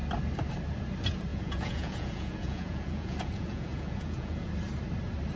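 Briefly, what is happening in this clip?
Car engine idling steadily, heard from inside the cabin as an even low rumble. A few light clicks of a straw and a plastic cup being handled come over it.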